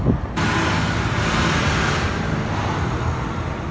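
Outdoor street and traffic noise picked up by a phone microphone, cutting in abruptly about half a second in and swelling briefly before easing off. The abrupt cut-in is typical of a steam-damaged phone microphone whose sound drops in and out.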